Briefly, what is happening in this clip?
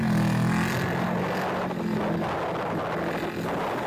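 Off-road truck engine held at high revs while its wheels spin through deep mud, throwing up mud spray.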